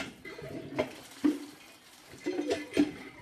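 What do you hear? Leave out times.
Raw eggs being cracked against a bowl and dropped in.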